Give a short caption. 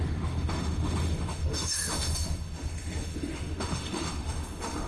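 Freight train of tank cars and boxcars rolling past, its wheels clacking and knocking over the rail joints.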